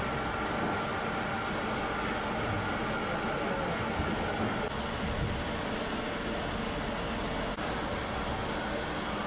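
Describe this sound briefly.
A standing locomotive heard at close range: a steady, unbroken hiss with a running mechanical tone in it, as the engine simmers beside the train.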